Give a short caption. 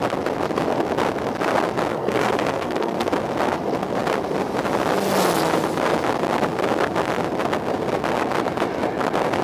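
Wind buffeting the microphone of a bicycle-mounted camera in gusts, with tyre and road noise beneath.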